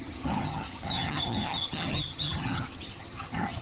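Dog play-growling in several short, low bursts while wrestling over a toy, with a quick run of faint high peeps near the middle.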